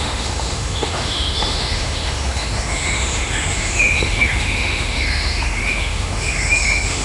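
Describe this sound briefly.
Birds singing faintly in the background, short chirps scattered throughout, over a low steady hum.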